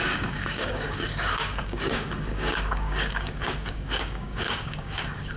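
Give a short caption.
Close-miked biting and chewing of frozen jelly, with many sharp icy crunches between softer chewing.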